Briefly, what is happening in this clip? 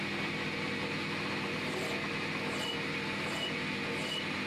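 Metal lathe running steadily with a small steel pin spinning in its chuck.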